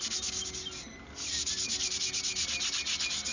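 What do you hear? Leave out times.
Cloth rag rubbing oil onto a cherry bowl spinning on a wood lathe.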